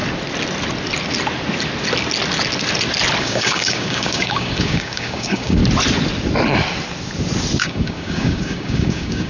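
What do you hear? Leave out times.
Wind on the microphone and choppy water lapping, a steady rushing noise.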